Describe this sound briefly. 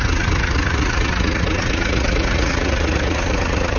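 Renault R340 truck's six-cylinder diesel running just after being started on a freshly timed inline injection pump, which shows the pump timing is right.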